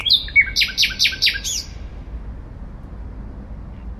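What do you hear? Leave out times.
Nightingale singing: two loud phrases of fast repeated notes.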